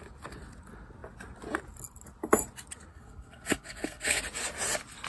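Light, scattered clicks and scrapes of a cardboard knife tube being handled and its white plastic end cap pulled off, with a short rustle near the end.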